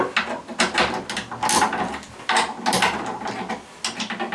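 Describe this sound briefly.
Irregular sharp metallic clicks and clatters from a ratchet wrench and extension socket working the hex jack screws on a computer's D-sub connectors.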